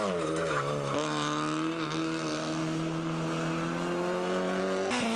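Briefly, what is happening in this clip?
Racing car engines at full throttle as cars run up a hill-climb course, one after another, each engine revving up and falling back at gear changes.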